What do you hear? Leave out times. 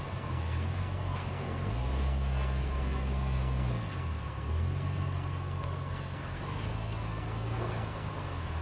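Jeep Grand Cherokee WJ engine running under load on an off-road climb, the revs rising and falling again and again.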